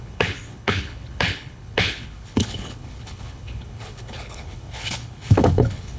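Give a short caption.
Wood being chopped by hand.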